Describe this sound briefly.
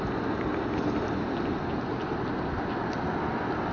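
Steady city street traffic noise with a tram on the tracks in the distance.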